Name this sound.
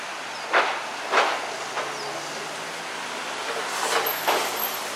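ambient noise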